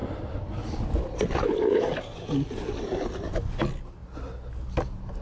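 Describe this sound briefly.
Stunt scooter wheels rolling on a concrete skatepark surface, a steady low rumble, broken by several sharp clacks of the scooter knocking against the concrete.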